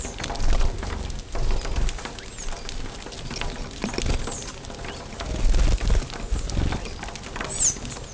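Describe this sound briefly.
Saffron finches pecking grain on a wooden platform feeder: a quick, irregular patter of small taps, with a few short high chirps.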